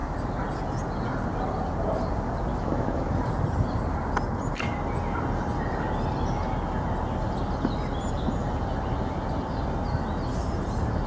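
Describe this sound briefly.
Outdoor ambience with faint bird chirps.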